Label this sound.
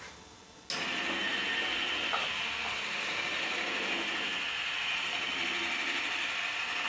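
drawing machine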